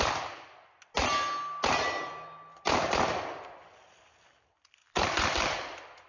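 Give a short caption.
Tisas 1911 Carry DS 9mm pistol firing about eight shots in an uneven string.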